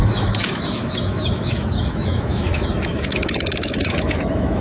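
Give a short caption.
Small clicks and scrapes from a plastic bottle and a metal padlock being handled, over a steady low background rumble.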